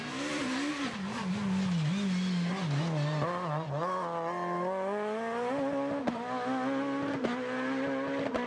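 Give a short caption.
Rally cars driven flat out past the microphone one after another, their engines revving up and dropping back again and again through gear changes and lifts, with tyres skidding and squealing on the dusty stage road.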